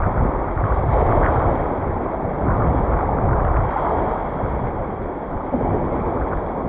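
Wind rumbling on the microphone over the steady wash of sea waves.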